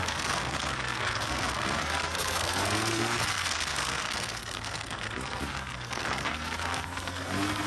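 Yamaha TMAX maxi-scooter engine running while riding, its pitch rising three times as the throttle opens: near the start, midway and near the end. A steady rush of wind on the microphone runs underneath.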